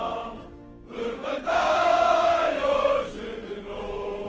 Parque Eduardo VII, Lisboa, Portugal - Portuguese National Anthem sung by military and civilians
Parque Eduardo VII, Lisbon's Park near downtown.
The Portuguese National Anthem sung by students from the military school, while on formation and the bystanders who were watching.
Recorded with Zoom H6n using the XY capsule with wind foam protection.